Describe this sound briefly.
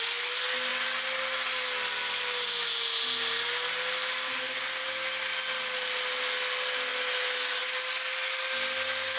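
Angle grinder with a hook-and-loop backing pad and 180-grit sanding disc starting up, running steadily as it sands a rubber-and-plastic recoil pad flush with a wooden rifle stock.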